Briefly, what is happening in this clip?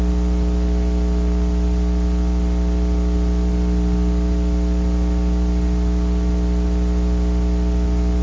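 Loud, steady electrical hum with a stack of even overtones over a constant hiss.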